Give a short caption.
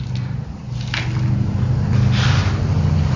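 Plastic plant pots being handled and set down, with scattered knocks and clicks and the crunch and rustle of loose potting mix.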